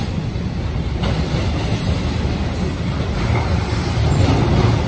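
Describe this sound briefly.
Union Pacific double-stack intermodal freight train rolling past: a steady rumble of steel wheels on rail.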